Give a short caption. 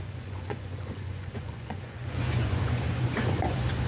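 A husky gnawing and crunching a Purina Busy Chewnola chew treat.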